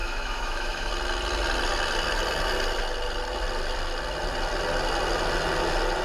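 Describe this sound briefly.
Fendt 926 Vario tractor's MAN six-cylinder turbo-diesel running hard, pulling a fully loaded silage trailer.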